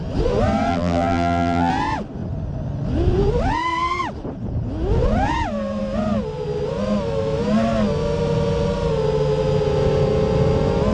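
FPV quadcopter's electric motors whining, their pitch rising and falling sharply with the throttle. The sound drops away briefly about two seconds in and again about four seconds in, then holds a steadier pitch with small wavers.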